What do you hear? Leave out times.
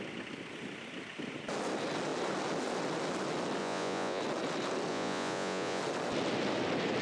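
Road traffic: tyre and engine noise from cars and heavy lorries on a highway, with a low steady lorry-engine hum in the later part. The sound changes abruptly several times between segments.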